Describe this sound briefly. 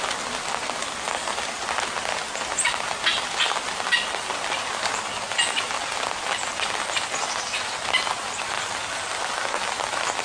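Steady summer rain falling, with many individual drops striking nearby surfaces as sharp, irregular clicks over an even hiss.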